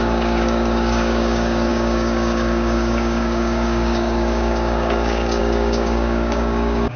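Water running from the spout of a TouchFree ice-and-water dispenser into a foam cup, over a steady electric hum from the machine's water supply. Hum and flow cut off suddenly about six and a half seconds in.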